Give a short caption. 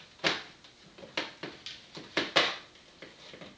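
Irregular clicks, taps and knocks of objects handled on a countertop: meter probes set into a plastic tub of water and plastic meters picked up and put down.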